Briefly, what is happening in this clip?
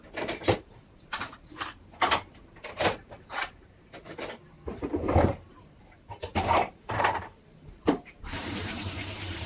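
Crockery clinking and clattering as dishes are handled at an open dishwasher, in many short knocks.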